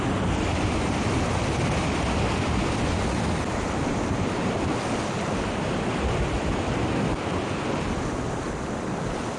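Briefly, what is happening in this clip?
White water of a shallow, rocky river riffle rushing and splashing around a kayak's hull as it drifts through.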